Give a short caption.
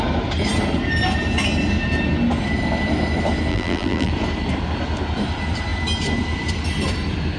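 Freight train of loaded pulpwood log cars rolling slowly past with a steady low rumble and scattered clanks from the wheels and couplings.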